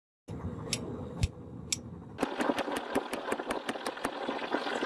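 Hammer blows on a red-hot iron chain link on an anvil: three single strikes, then from about two seconds in a fast run of strikes, about five a second. A steady mechanical running noise lies underneath.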